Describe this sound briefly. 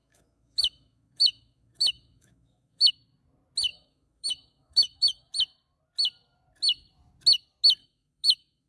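Javan tesia calling hard.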